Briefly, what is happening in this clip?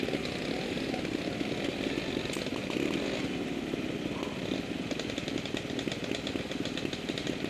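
Off-road trial motorcycle engines running and revving on a rough trail climb, with frequent sharp clicks and knocks over the engine sound.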